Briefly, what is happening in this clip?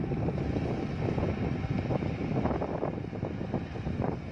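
Yanmar AW82V combine harvester running as it cuts rice: a steady machine drone with a thin constant whine.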